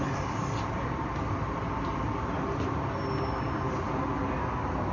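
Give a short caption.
Steady running noise inside a Hong Kong MTR M-Train carriage in motion: wheels on rail with a steady electric hum.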